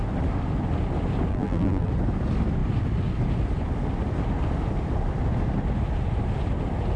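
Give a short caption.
Wind rushing over the microphone of a GoPro action camera on a moving car, together with the car's road rumble: a steady, loud, low rush that does not change.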